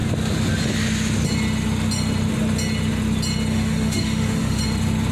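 Miniature amusement-park train running steadily with a low engine hum. From about a second in, a bell rings at an even pace of about one and a half strokes a second.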